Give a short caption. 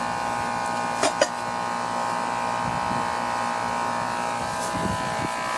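A steady electrical buzzing hum, with a few sharp metallic clicks and clinks from hand tools on engine hardware.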